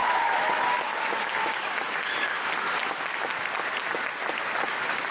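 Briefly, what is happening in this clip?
Audience applauding a choir with dense, steady clapping.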